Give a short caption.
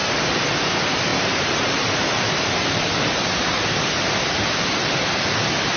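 Water of the Bigăr waterfall rushing over moss-covered travertine: a steady, even hiss with no change throughout.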